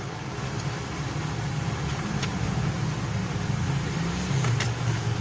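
Steady low mechanical hum with two faint clicks, one about two seconds in and one near the end.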